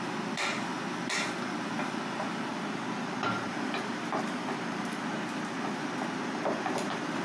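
An iron wok knocking twice against the rim of a rice bowl as fried rice is tipped out of it, then lighter knocks and clicks as the bowl is handled on the cutting board, over a steady kitchen hum.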